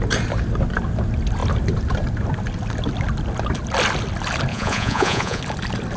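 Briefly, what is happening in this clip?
Water splashing and lapping beside a boat as a snorkeler kicks her fins at the surface, over a low steady hum.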